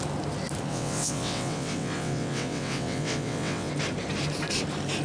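A corgi breathing quietly, with faint rustling as a gloved hand holds its lips back, over a steady low hum. Two short sharp ticks come under a second in and again about half a second later.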